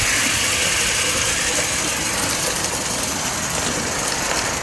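Steady hissing noise with faint ticking through it, fading out near the end.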